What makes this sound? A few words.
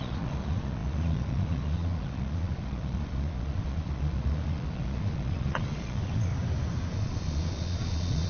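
golf putter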